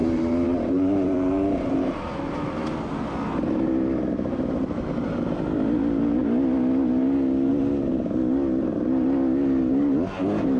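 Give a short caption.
Enduro dirt bike engine running hard under load, heard from the bike being ridden, its pitch rising and falling again and again as the throttle is worked and the gears change.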